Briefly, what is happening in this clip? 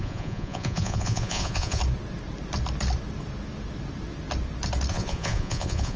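Computer keyboard typing: faint, irregular keystrokes in short flurries with brief pauses, as code is edited.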